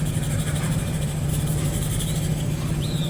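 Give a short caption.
Graphite pencil scratching on sketchbook paper in scattered short strokes, scribbling in the fur. It is faint under a steady low hum and hiss.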